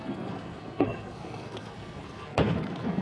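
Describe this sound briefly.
Aerial firework shells bursting.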